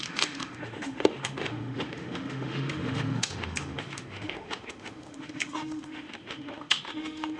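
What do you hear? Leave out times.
Close-up eating sounds: a person chewing a mouthful of rice and fish curry, with frequent wet clicks and smacks of the mouth, over a steady low hum.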